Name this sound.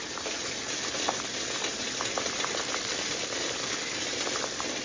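steamer pot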